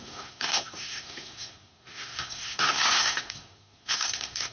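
Hands handling a phone's cardboard boxes and packaging: three bursts of rustling and scraping, the loudest about three seconds in.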